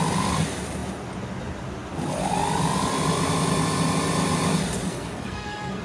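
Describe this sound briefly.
Industrial sewing machine running in two stitching runs.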